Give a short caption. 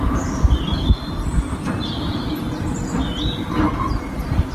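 Small birds chirping in short calls over a steady low outdoor rumble.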